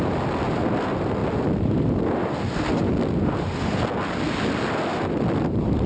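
Freefall wind buffeting a wrist-mounted camera's microphone during a tandem skydive: a loud, steady, deep rushing noise with no break.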